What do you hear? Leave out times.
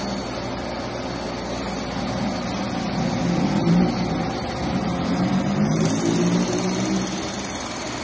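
Kivertron LA-60T automatic heated washer running.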